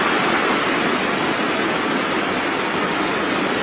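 Stadium crowd cheering a goal, a steady, dense wall of noise with no single voice standing out.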